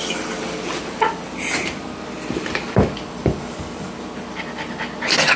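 Small dog playing with a plush toy: a few scattered soft knocks and rustles, the loudest cluster about five seconds in.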